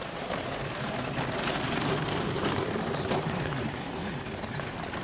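Bicycles riding past over a cobbled track: a steady rattling rush of tyres on stone, a little louder in the middle as a rider comes close.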